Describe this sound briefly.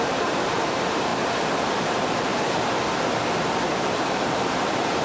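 Kyocera MSR heavy milling cutter with carbide inserts taking a heavy cut on a ship engine block, a steady loud machining noise with a faint hum underneath.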